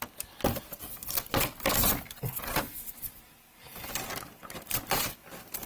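Fingers pushing and prying at the stiff cardboard door of a Pokémon holiday calendar box, with scattered taps and scrapes and a brief tearing rustle about two seconds in.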